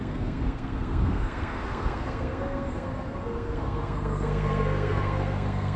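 Road traffic going by, with a motor vehicle's engine passing close from about three and a half seconds in.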